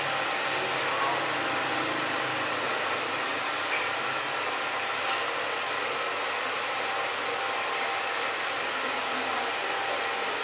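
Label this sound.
rushing noise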